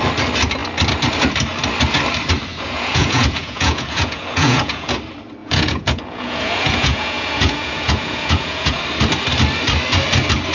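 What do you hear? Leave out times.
Electric drain auger running with its cable in a kitchen sink drain line clogged with grease.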